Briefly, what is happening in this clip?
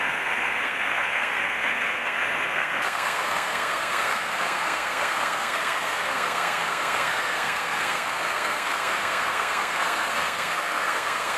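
Heavy tropical rain pouring down steadily on corrugated metal roofs, a loud, noisy, continuous hiss.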